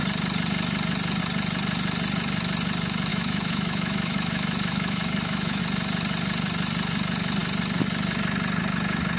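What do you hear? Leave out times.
Mercedes-Benz B-Class four-cylinder CDI diesel engines idling steadily, recorded under the open bonnet: one engine.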